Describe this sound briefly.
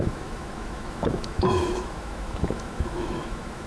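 A man gulping down drinkable yogurt from a pitcher in one continuous chug.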